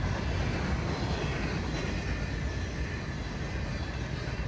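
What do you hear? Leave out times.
Mixed freight train cars rolling past at about 60 mph: a steady, loud rumble of steel wheels on rail.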